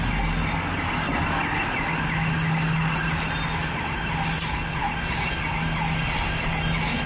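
City street traffic with a steady low engine hum and an emergency-vehicle siren wailing faintly in the distance.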